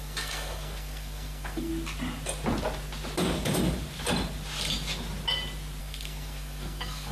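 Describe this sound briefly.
Glassware being handled and set down on a table: scattered clinks and knocks.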